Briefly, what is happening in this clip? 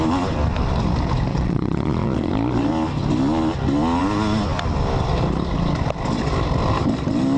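Yamaha YZ250 two-stroke dirt bike engine being ridden hard, its revs rising and falling constantly with the throttle and gear changes.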